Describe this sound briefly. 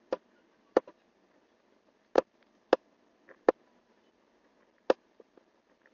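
Computer mouse button clicking: about a dozen sharp single clicks at uneven intervals, some in quick pairs, over near silence.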